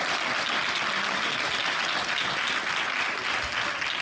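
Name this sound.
applause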